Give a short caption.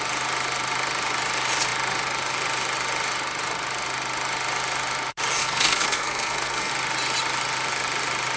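A steady mechanical hum of a running motor.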